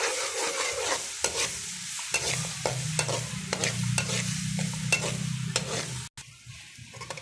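Sliced onions sizzling in hot oil in an aluminium pan while a slotted metal spoon stirs them, scraping and clicking against the pan.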